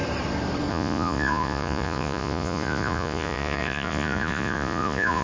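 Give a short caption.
Birds chirping in short, scattered calls over a steady high-pitched insect drone and low outdoor background noise.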